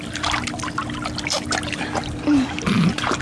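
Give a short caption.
Light splashing and trickling of pool water as a baby paddles and is moved about in a swimming pool, with a faint steady hum underneath.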